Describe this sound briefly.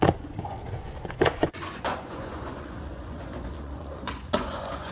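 Skateboards rolling over concrete and granite paving with a steady wheel rumble, broken by a dozen or so sharp wooden clacks of decks popping, landing and slapping the ground.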